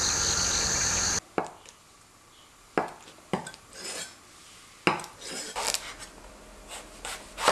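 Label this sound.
insects, knife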